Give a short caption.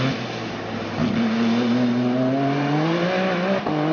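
Race car engines passing at speed, the Peugeot 9X8 Le Mans Hypercar's 2.6-litre twin-turbo V6 chief among them. The engine notes drop in steps through downshifts under braking and climb again on acceleration, with several passes one after another.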